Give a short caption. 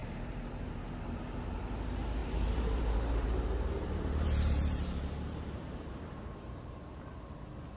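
Road traffic on a main road: vehicles pass one after another, each swelling and fading away, over a steady low engine hum.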